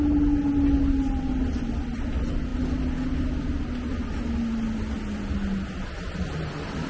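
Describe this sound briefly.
Open-air Sabino Canyon Crawler tour tram running.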